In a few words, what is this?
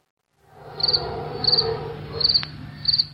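cricket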